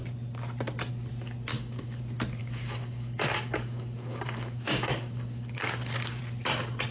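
Oracle cards being gathered up and handled on a wooden desktop: a string of short sharp taps and card rattles, about six of them, the loudest in the second half. A steady low hum runs underneath.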